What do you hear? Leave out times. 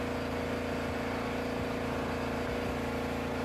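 A steady mechanical drone with a constant hum that comes on suddenly and holds unchanged.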